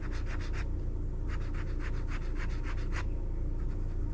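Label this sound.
pen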